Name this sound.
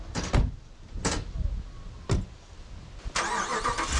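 pickup truck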